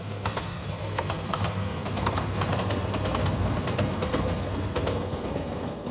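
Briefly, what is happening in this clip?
A JR 2700 series diesel multiple-unit express passing close by.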